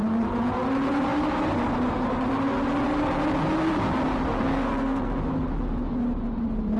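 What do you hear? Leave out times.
Lamborghini Huracán's V10 engine driven hard through a road tunnel.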